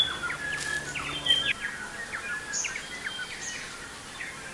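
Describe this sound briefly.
Forest birdsong from several native New Zealand birds: a scattered mix of short chirps, whistles and calls overlapping one another.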